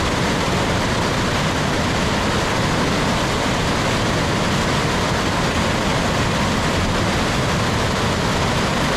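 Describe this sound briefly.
A waterfall rushing: a steady, unbroken wash of falling water that does not change.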